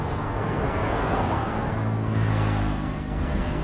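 A motor vehicle passing on the road beside the bicycle: a low engine hum and tyre noise swell and then fade over about three seconds.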